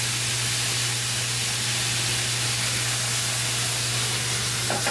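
White wine hissing loudly and steadily as it boils off in a very hot skillet of blackened fish fillets. A low steady hum runs underneath.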